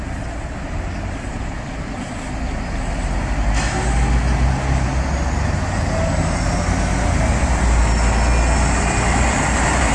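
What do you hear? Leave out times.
A city bus passing close by.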